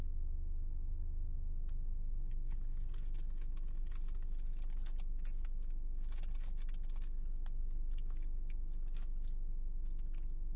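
Idling car engine heard from inside the cabin, a steady low rumble with a faint hum. From about two and a half seconds in to near the end, a run of rapid light clicks and crackles sounds over it.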